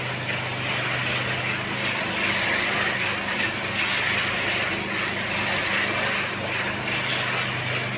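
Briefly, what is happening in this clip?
Machinery of a corn-snack extrusion and processing line running.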